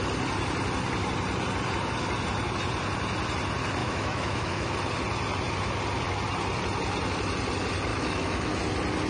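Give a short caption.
Peanut-shell grinding mill running steadily under a small stationary engine, with the loud continuous rush and rattle of dry peanut shells being ground.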